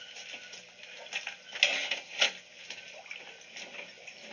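Water splashing and sloshing in an open spearing hole in the ice, with a few sharper splashes about two seconds in.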